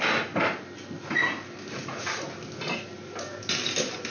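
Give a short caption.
Metal clanks, clinks and scrapes as a metal pan is set down and shifted on the coals inside a cast-iron wood stove, with the stove door being handled.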